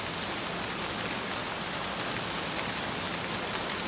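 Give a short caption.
Steady rain falling, a dense, even patter with no let-up.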